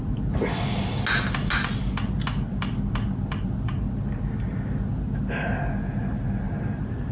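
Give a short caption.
Fine paintbrush working oil paint over a plastic model's wing.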